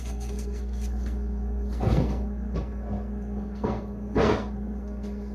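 Kitchen cupboard door being opened and shut, with two short soft knocks about two seconds in and about halfway through, over a steady low hum.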